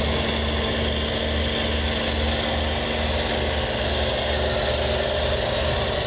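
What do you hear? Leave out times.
1990 Ford F-350's 460 cubic-inch gasoline V8 idling steadily with an even low pulse, heard with the hood open.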